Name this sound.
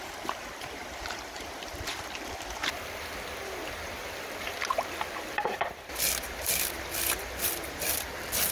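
fish scaling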